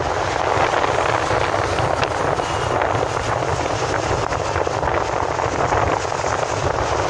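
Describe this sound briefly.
Steady rushing noise of a car driving along a highway, heard from inside the cabin: tyre and wind noise at an even level, with no distinct events.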